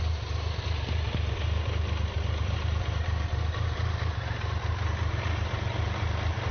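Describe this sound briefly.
2018 Triumph Tiger 1200 XRT's three-cylinder engine idling steadily.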